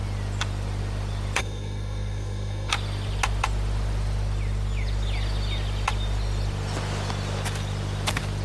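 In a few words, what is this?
plastic device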